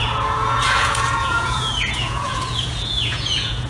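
Chickens calling in the background: a series of short, falling calls about every half second, over a steady low hum.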